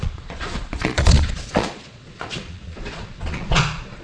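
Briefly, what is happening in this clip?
Handling knocks and thumps as a camera is set down on a tile floor.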